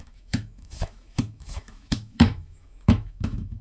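Tarot cards being dealt one by one onto a wooden tabletop: a quick, uneven series of about ten sharp taps, two to three a second.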